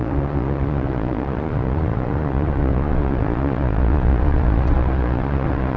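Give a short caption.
Building rooftop city ambience: a steady low hum under a constant wash of distant traffic noise.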